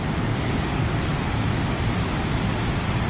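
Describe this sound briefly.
River water flowing: a loud, steady, even rush that holds without a break.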